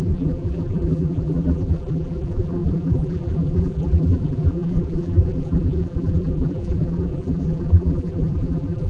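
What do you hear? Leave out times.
Steady low rumble inside the cabin of an Airbus A320-214 in flight: its CFM56 turbofan engines and the rush of air over the fuselage, heard from a window seat.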